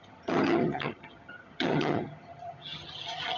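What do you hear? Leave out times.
Spot welder joining steel wire.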